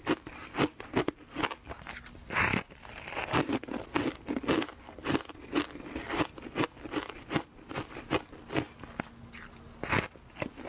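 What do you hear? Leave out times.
Compressed shaved-ice blocks dusted with matcha powder being bitten and chewed close to the microphone.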